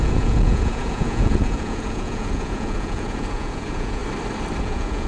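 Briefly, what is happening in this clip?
Traxxas X-Maxx electric RC monster truck driving, its brushless motor and drivetrain whining steadily under tyre and wind rumble picked up by the onboard camera.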